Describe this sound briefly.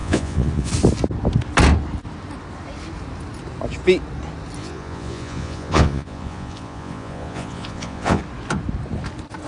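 Car doors being opened and shut as people get into the car: a string of thuds and knocks.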